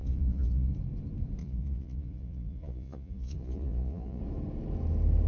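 Low, steady rumble of a car's engine and tyres heard from inside the cabin while driving, with a few faint clicks or rattles. The rumble grows louder near the end.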